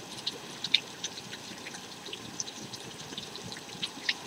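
Light rain heard faintly: scattered, irregular ticks of falling drops over a soft hiss, the clearest tick about a second in.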